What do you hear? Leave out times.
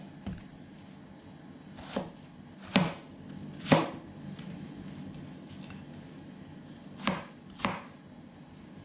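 Kitchen knife slicing through watermelon and knocking down onto a plastic cutting board.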